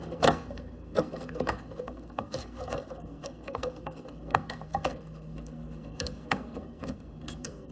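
Scattered clicks and knocks of a low-profile graphics card being pushed into a desktop computer's PCIe slot and handled against the metal case, the loudest about half a second in.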